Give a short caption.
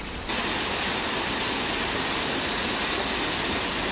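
Flowing water rushing steadily, with faint insect chirps now and then.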